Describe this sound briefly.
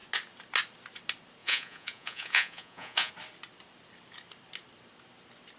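Hard plastic toy parts clicking and knocking as they are handled.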